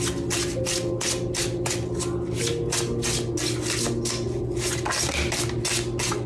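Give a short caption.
A deck of tarot cards shuffled by hand.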